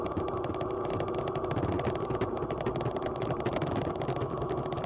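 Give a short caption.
Small motorcycle engine running steadily while riding along a road.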